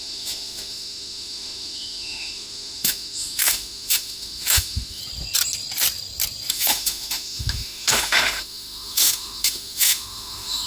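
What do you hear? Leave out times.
Irregular sharp snaps and clicks in clusters.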